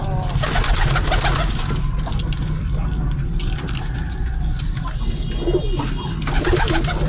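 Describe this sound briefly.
Domestic pigeons cooing, with a rooster crow and hen clucks mixed in.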